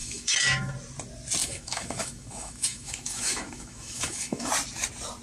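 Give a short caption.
Cardboard box being handled and opened by hand: a string of small scrapes, taps and clicks.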